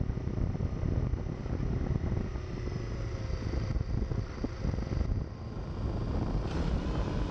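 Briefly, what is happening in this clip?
Yamaha FZ6 motorcycle's inline-four engine running at speed under a heavy rush of wind on the microphone, its pitch rising and falling with the throttle.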